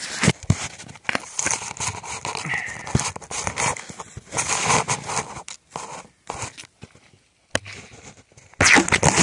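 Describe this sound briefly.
Footsteps and rustling through dry grass on a canal bank, with phone handling noise as fingers rub over the microphone.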